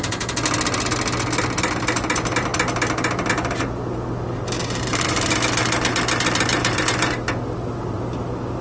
Sound effects > Objects / House appliances
Stovetop Heat Creaking 2
Closeup sound of heat stress on metal from a saucepan on a stovetop range as it heats.
heat, stove, kitchen, metal, stress, range, stovetop